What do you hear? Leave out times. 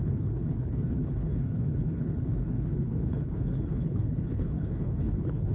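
A Boeing 737-800's CFM56-7B turbofan engines heard from inside the cabin. They run steadily at low power.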